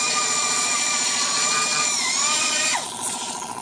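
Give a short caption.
Electric grinder whining as it grinds down a plastic weld on a motorcycle side cover; its pitch rises and dips as it is pressed into the plastic and eased off. It runs in spells.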